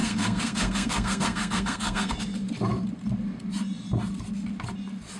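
Hand sanding with 100-grit sandpaper on the metal bell housing of a Royal Model 880 upright vacuum: quick back-and-forth scraping strokes, about four or five a second, wearing down deep scratches. The strokes slow and thin out, with one sharp knock about two-thirds through, and stop near the end.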